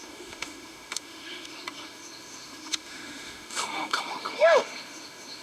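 Open-air ambience at a football pitch, with faint distant voices and a few short sharp knocks, then one loud short shout about four and a half seconds in.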